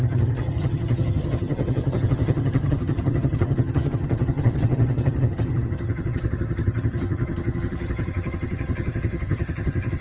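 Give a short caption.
Polaris RZR RS1's twin-cylinder engine running at idle through a newly fitted aftermarket dual-tip muffler.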